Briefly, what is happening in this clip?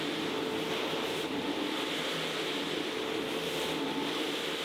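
Counter-rotating brush (CRB) carpet-cleaning machine running across a wet, shampooed rug: a steady motor hum with a constant tone, under the scrubbing of its brushes through the soapy pile.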